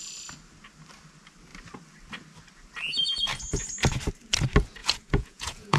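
A run of irregular sharp knocks and taps that starts about halfway through and gets louder toward the end, with a few short high chirps in the quieter first half.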